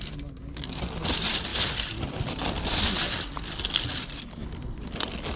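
Thin plastic carrier bag crinkling and rustling as hands rummage through it, with small hard plastic toys clicking against each other inside. The rustling comes in irregular swells, loudest about one and two and a half seconds in.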